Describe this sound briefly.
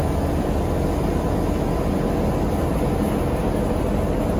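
Inside a bus at motorway speed: steady engine drone with tyre and road rumble.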